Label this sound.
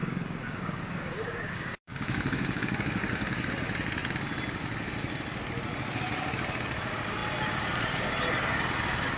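traffic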